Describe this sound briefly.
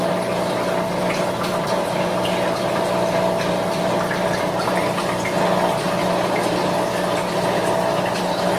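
A steady hiss with a low, even hum under it, unchanging throughout.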